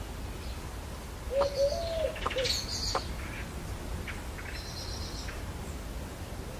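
Birds calling: a low three-note phrase about one and a half seconds in, with short high chirps and a few sharp ticks over it, then another brief burst of high chirps around five seconds in.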